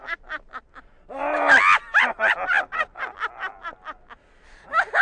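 A woman's theatrical villain laugh: a rapid string of 'ha-ha' bursts, with a louder drawn-out cackle about a second in.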